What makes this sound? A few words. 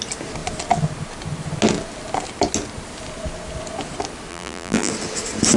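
shaker cup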